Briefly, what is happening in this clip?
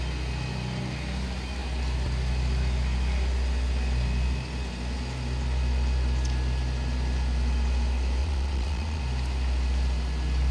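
Diesel engine of a Volvo FH16 750 truck, a 16-litre straight-six, running with a steady low drone.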